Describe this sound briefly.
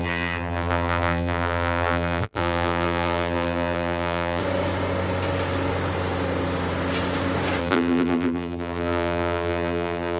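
Caterpillar 385C LME mass excavator's diesel engine running steadily under load while it swings and dumps rock into a dump truck, with a few short knocks and clatters.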